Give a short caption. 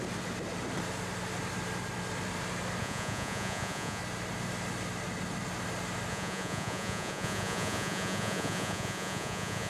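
Heavy diesel machinery running steadily.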